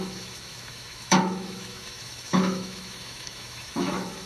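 Metal tongs clank four times against the grill's upper rack while squash is lifted off. Each clank rings briefly and fades, over the steady sizzle of chicken cooking on the grill.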